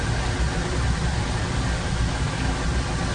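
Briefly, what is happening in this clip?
Steady background noise: an even hiss with a low hum underneath, and no distinct event.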